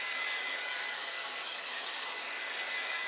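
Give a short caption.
Hair dryer running steadily over a wet watercolour painting to dry it: a steady rush of air with a high motor whine.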